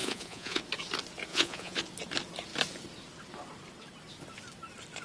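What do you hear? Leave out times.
A goat chewing small raw fish.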